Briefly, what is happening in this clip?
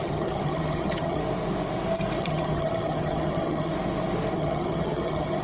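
Small plastic Panlos building bricks clicking and clattering as they are handled and pressed together.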